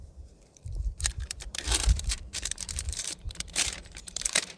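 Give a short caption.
Cellophane wrapping being torn and crinkled off a small plastic PoE injector: a run of crackling rustles.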